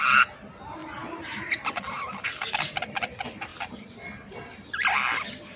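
Budgerigars chattering: a short loud call right at the start and another about five seconds in, with quick clicks and chirps in between.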